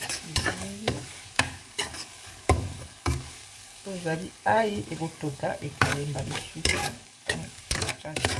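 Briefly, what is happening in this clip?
Chopped okra, tomato and onion frying in oil in a pan while a utensil stirs them, knocking and scraping against the pan again and again at an uneven pace, with a sizzle underneath.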